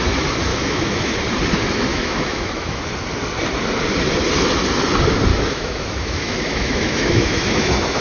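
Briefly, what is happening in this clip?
Small waves washing in and out over a sandy shore, rising and falling slowly, with wind rumbling on the microphone.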